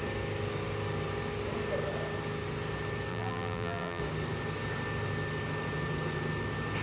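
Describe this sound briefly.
Steady machine hum with a constant high whine, even in level, with no separate knocks or strikes.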